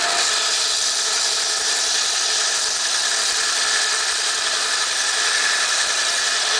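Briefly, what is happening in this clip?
Inland DFS-100 diamond band saw running steadily while a coral frag on its rock base is pushed through the blade.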